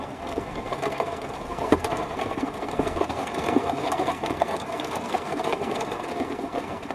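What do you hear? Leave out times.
Heavy thunderstorm rain drumming hard on an RV's roof and windows, heard from inside as a dense, steady, rapid patter.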